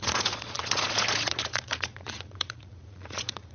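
Plastic bags crinkling and crackling as a hand rummages through them in a cardboard parts box: a dense run of crackles for about two seconds, then a few scattered ones.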